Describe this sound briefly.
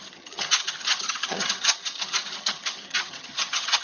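Several Rubik's Cubes being twisted fast at once: a rapid, irregular clatter of plastic clicks as the layers are turned.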